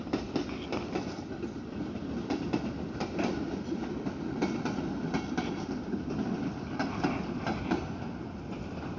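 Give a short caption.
Freight train cars (boxcars and covered hoppers) rolling past with a steady rumble, their steel wheels clacking over the rail joints in an irregular run of clicks.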